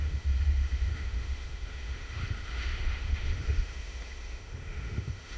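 Skis hissing and scraping through snow, the hiss swelling and fading with the turns, under a low rumble of wind buffeting the microphone.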